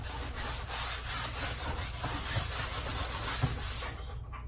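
A rag rubbing back and forth across a stretched painting canvas in quick, even strokes, smearing wet oil paint down the surface; the scrubbing stops about four seconds in.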